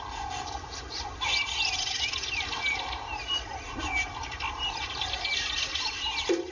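Bush ambience of many birds calling with short chirps and whistles over a low steady rumble. A fuller, lower sound cuts in near the end.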